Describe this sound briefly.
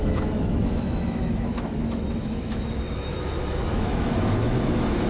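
Grimme GL 32B potato planter working behind a Fendt 828 Vario tractor: steady machinery running with scattered clicks and knocks and tones that slide up and down in pitch.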